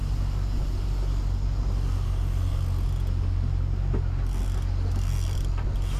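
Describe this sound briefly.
Boat engine running steadily, a constant low hum with a rough mechanical rattle over it.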